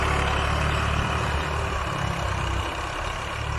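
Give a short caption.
Al-Ghazi tractor's diesel engine running under load while pulling a five-bottom plough, a steady hum that slowly fades as the tractor moves away.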